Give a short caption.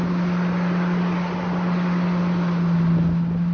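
Komatsu hydraulic excavator's diesel engine running with a steady hum while the machine digs, its pitch sagging briefly under load.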